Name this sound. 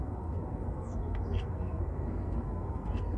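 cat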